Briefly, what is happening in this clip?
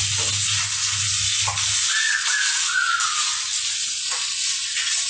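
A deboned chicken thigh frying in fat in a pan, with a steady sizzling hiss and a few small clicks and spatters.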